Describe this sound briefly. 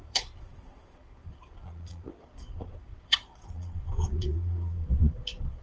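Close-up mouth sounds of someone chewing a crunchy, very sour green fruit dipped in chili salt.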